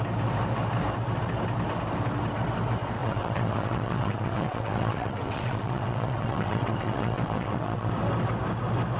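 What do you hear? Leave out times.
Heavy construction-machine engines running steadily with a deep, constant hum.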